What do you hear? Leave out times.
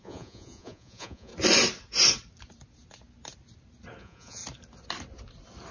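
A sheet of printer paper being handled, folded and creased by hand.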